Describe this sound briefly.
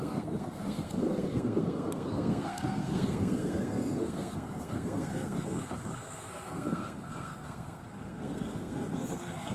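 Radio-controlled off-road cars racing on a dirt track: motors whining and tyres on loose dirt, the sound swelling and fading again and again as the cars pass.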